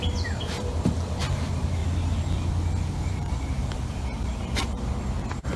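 A songbird singing a quick run of downward-slurred chirps, about three a second, that stops about half a second in, over a steady low outdoor rumble. A few faint clicks follow near the end.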